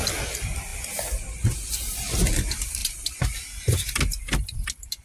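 Knocks, thumps and rustles of a handheld phone being bumped and moved about as a person climbs into a car seat, with a few sharp clicks near the end.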